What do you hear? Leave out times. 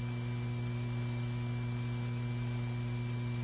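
Steady electrical hum: a low, unchanging drone with fainter higher tones above it, and no mechanical sounds.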